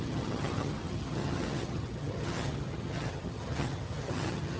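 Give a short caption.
Wind buffeting the phone's microphone over the rush of open-sea waves along a moving motorboat's hull, in gusts, with a low engine hum underneath.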